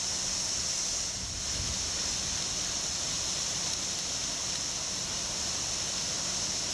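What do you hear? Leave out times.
Large fountain jet of water rushing and splashing steadily into its basin, a continuous hiss of falling spray.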